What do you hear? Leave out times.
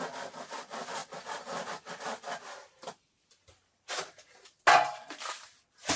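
Hand tools scraping on wet cement plaster and mortar.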